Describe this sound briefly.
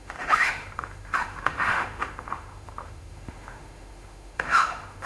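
Kitchen knife scraping chopped celery across a cutting board and into a stainless steel mixing bowl, in three short bursts of scraping.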